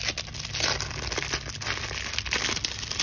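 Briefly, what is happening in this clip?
Packaging crinkling and rustling in hands as a pack of A7 cash-budget envelopes is unwrapped, a continuous irregular crackle.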